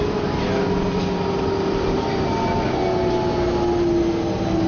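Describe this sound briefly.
Interior ride noise of a moving 2011 New Flyer D40LFR transit bus with a Cummins ISL9 diesel and Allison transmission: a steady rumble under a drivetrain whine that slowly falls in pitch.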